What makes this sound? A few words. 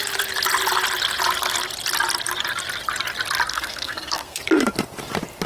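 water pouring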